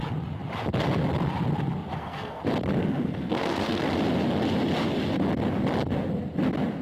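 Artillery bombardment: a continuous din of gunfire and shell explosions, with sharper blasts standing out every few seconds, one about two seconds in.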